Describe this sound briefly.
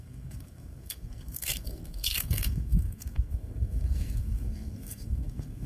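Dry, papery garlic skins crackling and tearing as they are peeled off the cloves by hand and with a small knife, in short, irregular crackles.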